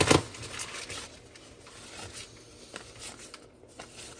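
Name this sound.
card pack wrapper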